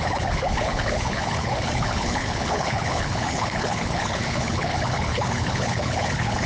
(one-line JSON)
{"title": "Meramec River Gravel Bar, Meramec Township, Missouri, USA - Riffle", "date": "2020-09-26 13:55:00", "description": "Sounds of a riffle from a gravel bar in the Meramec River.", "latitude": "38.53", "longitude": "-90.57", "altitude": "127", "timezone": "America/Chicago"}